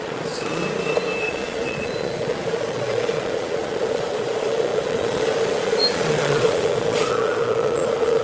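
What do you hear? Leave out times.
Steady road noise of a bicycle ride among traffic.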